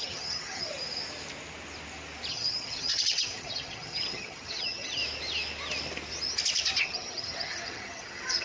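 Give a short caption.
Small birds, mostly sparrows, chirping and twittering in scattered short bursts over a faint low hum.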